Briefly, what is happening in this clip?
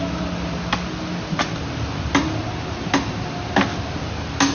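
Dry firewood sticks being broken up.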